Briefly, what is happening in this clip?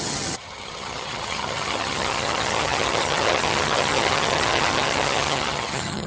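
A large waterfall's steady rush of falling water.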